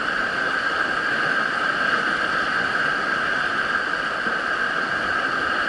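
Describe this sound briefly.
Whitewater rapids rushing steadily, with a few sharp knocks.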